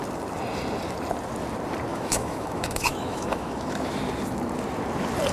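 Close-up eating sounds of crispy fried chicken being bitten off the bone and chewed, with a few sharp crunches a couple of seconds in, over a steady rush of outdoor background noise.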